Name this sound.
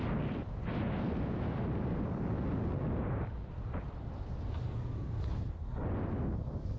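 wind noise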